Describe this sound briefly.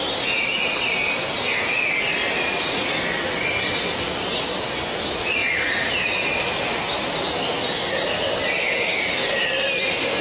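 Nature ambience recording.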